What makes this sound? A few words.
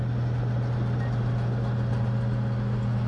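bulldozer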